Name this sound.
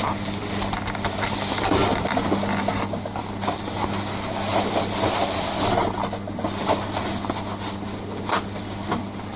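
rustling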